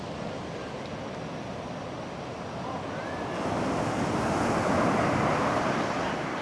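Ocean surf: a wave breaking on the beach, its rushing noise swelling about three and a half seconds in and easing off near the end.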